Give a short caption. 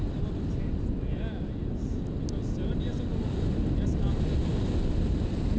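Airflow buffeting the camera's microphone in flight under a tandem paraglider: a loud, steady low rumble.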